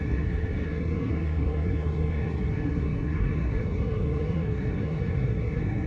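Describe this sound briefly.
Jet airliner cabin noise during the climb after take-off.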